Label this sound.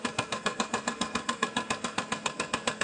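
hydraulic breaker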